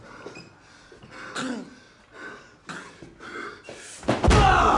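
Grunting, gasping breaths and blows landing as a man beats someone on the floor. About four seconds in, a loud heavy impact, followed at once by a loud falling cry.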